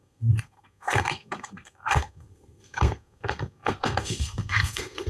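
Irregular sharp clicks and knocks, about a dozen, starting about half a second in: a jigsaw blade being fitted into the tool-free blade clamp of a Parkside PSSSA 20 Li B2 cordless jigsaw/sabre saw, with the saw not running.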